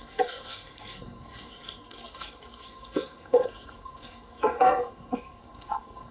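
Wooden spatula stirring sliced banana stem in a nonstick pan, with several short scrapes and knocks against the pan and a faint sizzle of frying underneath. The loudest knocks come a little after four and a half seconds in.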